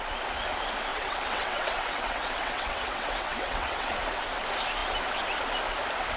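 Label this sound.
river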